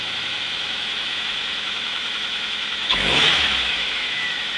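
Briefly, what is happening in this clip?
1998 Mazda 626's 2.0-litre FS four-cylinder engine being started: two short bursts.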